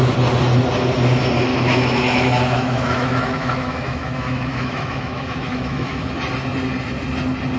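A freight train's empty container flat wagons rolling past on the rails: a steady rumble of wheels on track with a constant low hum, easing off slightly toward the end.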